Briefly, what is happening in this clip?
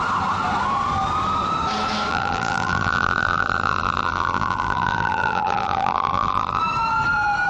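Sirens of Spartan Gladiator fire trucks responding code 3. A wail falls away.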